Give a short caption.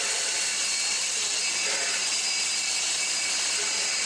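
Steam locomotive 3265 "Hunter" standing with steam escaping from the boiler, a steady, loud hiss that does not let up.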